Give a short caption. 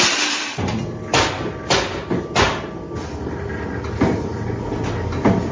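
Guillotine plate shear running with a steady motor hum, with sharp metallic clanks as a steel sheet is pushed across its bed.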